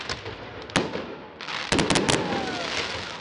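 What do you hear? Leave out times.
Aerial fireworks bursting overhead: many sharp bangs, some in quick clusters, with dense crackling from the stars between them.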